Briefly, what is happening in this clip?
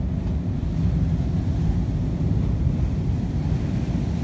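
Ocean surf breaking on a rocky shore, with wind buffeting the microphone into a steady low rumble.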